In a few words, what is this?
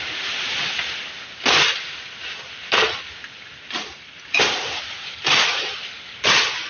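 machete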